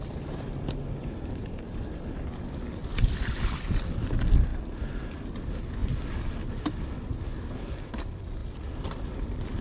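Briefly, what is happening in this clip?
Wind buffeting the microphone over a steady low rumble as a Huffy Good Vibrations klunker bicycle rolls down a wet dirt trail. There are three louder stretches of tyre hiss, and scattered clicks and knocks come from the bike jolting over bumps.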